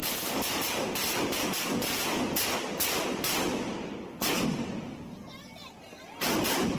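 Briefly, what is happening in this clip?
A 20-foot Narakasura effigy packed with some 200,000 firecrackers goes off in a dense, continuous crackle of bangs.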